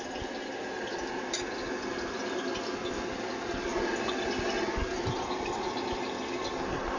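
Gas stall burner under a kadhai, running at full flame with a steady rushing noise, turned up high to heat the oil.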